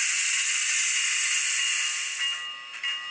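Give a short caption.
N scale steam locomotive's DCC sound decoder playing through its tiny onboard speaker as the loco moves off.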